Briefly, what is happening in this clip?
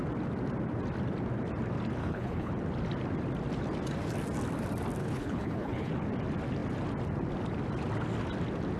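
Steady rushing of a river's current flowing past waders standing in it, an even wash of water noise.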